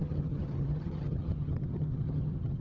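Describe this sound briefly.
Mitsubishi Lancer Evolution X's turbocharged 2.0-litre four-cylinder accelerating hard through a Turbo XS aftermarket exhaust, heard from inside the cabin.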